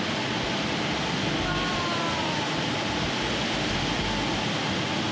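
The Rain Vortex, Jewel Changi Airport's tall indoor waterfall, pouring with a steady, even rush of falling water.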